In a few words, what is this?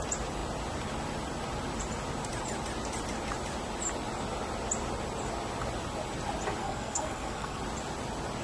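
songbird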